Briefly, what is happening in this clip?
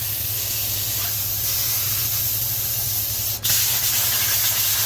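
Plasma cutter cutting steel.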